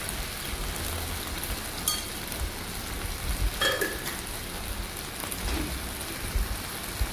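Okra and anchovies sizzling in a hot wok, a steady crackle of frying, with a few faint knocks about one and a half and three and a half seconds in.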